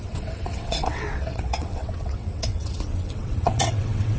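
A steel ladle stirring milky rice kheer in a steel pot, scraping and clinking against the pot's sides now and then.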